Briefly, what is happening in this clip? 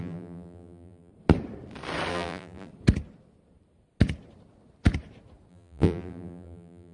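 RealTree Fireworks Wildcat 5-inch canister aerial shells being fired one after another: a series of about twenty sharp bangs from tube launches and bursts overhead, sometimes in quick pairs.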